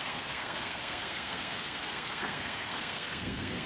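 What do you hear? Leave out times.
Heavy hail and rain pelting down in a severe thunderstorm: a dense, steady hiss.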